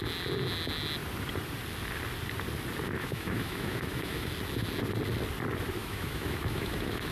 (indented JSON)
{
  "title": "river Sventoji, Lithuania, under",
  "date": "2021-05-02 16:20:00",
  "description": "underwater sound flow in river Sventoji. hydrophone recording.",
  "latitude": "55.66",
  "longitude": "25.19",
  "altitude": "76",
  "timezone": "Europe/Vilnius"
}